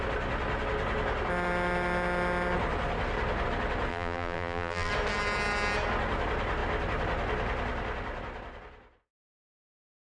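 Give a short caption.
Truck horn sounding over a continuous engine noise.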